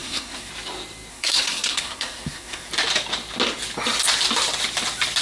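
A small snack bag of cocoa-roasted almonds crinkling as it is torn open, starting suddenly about one and a half seconds in, followed by irregular crisp clicks and crunches.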